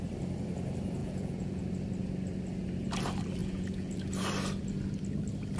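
Water splashing and pouring off a cast net in three short bursts as it is worked in floodwater, over a steady low hum.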